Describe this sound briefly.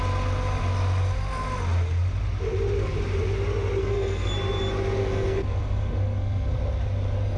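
Bobcat 463 skid-steer loader's diesel engine running steadily under load while its hydraulics work the bucket, with a whining tone that shifts in pitch as the loader moves.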